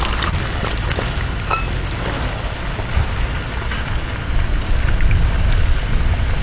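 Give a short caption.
Hot chicken juices crackling and dripping in a wok as a roasted chicken is lifted out with metal tongs, with a few sharp clicks of the tongs against the pan.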